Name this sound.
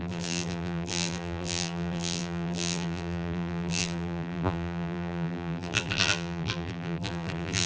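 ratchet wrench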